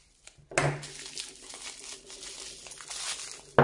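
Clear plastic wrapping crinkling and rustling as it is pulled off a pack of battery cells by hand. It starts suddenly about a second in and ends with one sharp, loud crackle of plastic near the end.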